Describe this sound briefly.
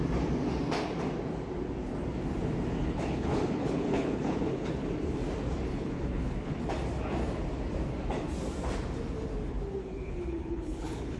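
New York City subway train running on the rails: a steady heavy rumble with scattered clacks of wheels over rail joints.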